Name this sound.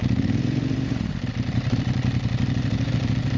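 motorcycle engine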